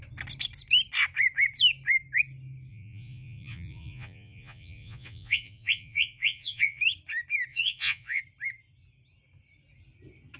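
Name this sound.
leafbird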